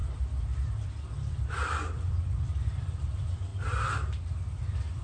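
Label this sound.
breathing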